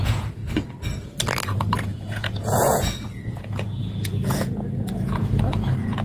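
Raw amla (Indian gooseberry) eaten with green chilli being chewed close to the microphone: irregular crisp crunches and wet mouth clicks, loudest about two and a half seconds in.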